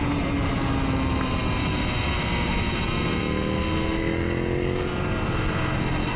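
Wind buffeting the helmet microphone at riding speed, with the Kawasaki Ninja 150 RR's single-cylinder two-stroke engine running underneath. The engine note rises faintly about three and a half seconds in.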